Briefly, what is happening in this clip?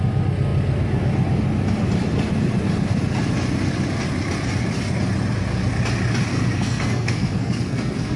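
A KAI CC 206 diesel-electric locomotive hauling a passenger train passes at speed with a deep engine hum and rumble.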